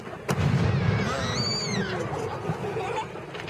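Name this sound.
fireworks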